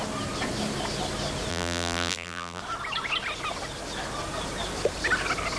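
Farmyard fowl, mostly chickens, clucking and calling in a run of short, scattered calls.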